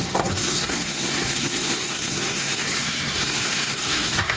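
Kitchen exhaust fan over the stove running with a steady whooshing hum.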